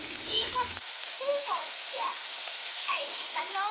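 Flour-coated chicken legs deep-frying in hot oil in a steel pot: a steady sizzle.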